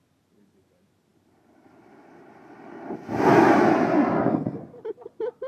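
A hand-held sparkler bomb fizzing with a hiss that grows louder, then flaring up about two and a half seconds in with a loud rushing burn that lasts about a second and a half before dying away.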